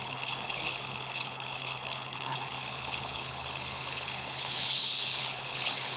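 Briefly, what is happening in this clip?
Metal lathe running, with a steady motor hum and high whine, while abrasive cloth is held against the spinning steel shaft.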